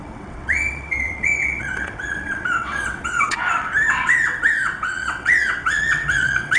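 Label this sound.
puppy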